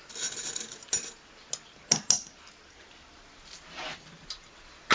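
Tomato passata being filled from a measuring cup into small glass bottles. A soft pouring sound comes about half a second in, then a few sharp clinks of the cup and glass, and a louder knock near the end.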